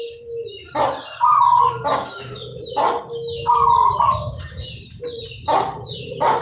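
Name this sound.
zebra dove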